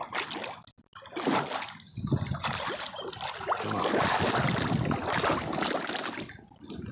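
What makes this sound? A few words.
fish splashing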